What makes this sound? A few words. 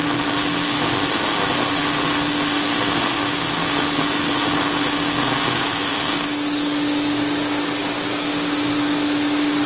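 welder and fume extractor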